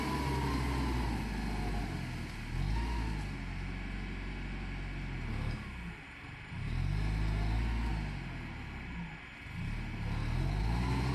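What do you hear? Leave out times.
Farm tractor's diesel engine working an implement across a field, its engine speed dropping and picking up again several times.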